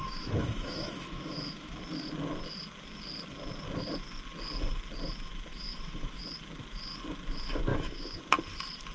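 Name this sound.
insect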